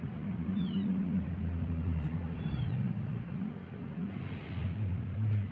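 Two short, high, falling mews from a kitten, about two seconds apart, over a steady low mechanical hum like an idling engine.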